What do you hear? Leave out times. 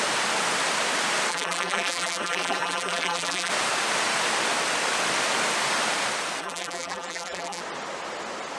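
The River Dart rushing over rocks in a steady rush of water.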